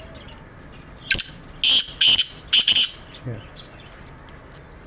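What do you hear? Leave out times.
Black francolin calling.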